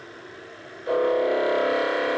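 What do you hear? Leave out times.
Skew chisel cutting a spinning construction-lumber blank on a wood lathe as it is turned from square to round.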